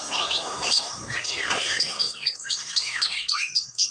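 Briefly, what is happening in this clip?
A chorus of many caged birds of mixed kinds in an aviary, chirping and calling over one another without a break, mostly high-pitched.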